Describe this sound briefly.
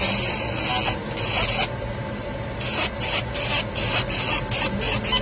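Fiber laser marking machine engraving metal pigeon rings.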